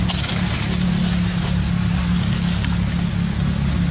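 A steady low hum, with a few sharp crackles of dry leaves under a macaque moving over leaf litter.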